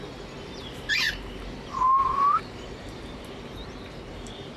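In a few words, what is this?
cockatiel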